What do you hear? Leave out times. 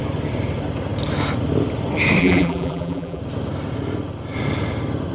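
Motorcycle engine running steadily.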